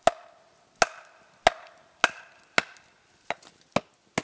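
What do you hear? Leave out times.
Wooden mallet striking the back of a blade driven down into an upright log to split it.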